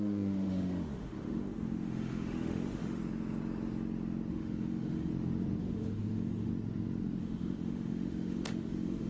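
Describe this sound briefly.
Motorcycle engine heard from on the bike.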